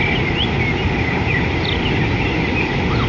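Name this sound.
birds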